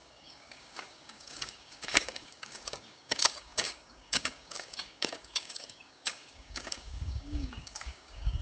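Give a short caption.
Garden hoes chopping and scraping into loose soil, an irregular run of light scrapes and clicks, with a few sharper knocks.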